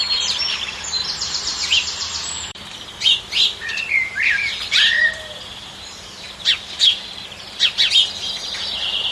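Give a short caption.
Small songbirds singing and chirping, with several rapid high trills and short sharp calls.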